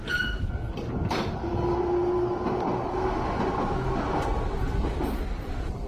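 Commuter train running past on the line across the end of the street: a steady rumble with a short hum and several sharp clacks from the wheels.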